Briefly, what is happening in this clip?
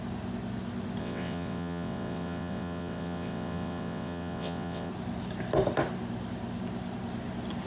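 Steady low hum.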